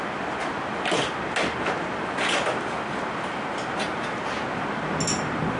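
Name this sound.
handling noise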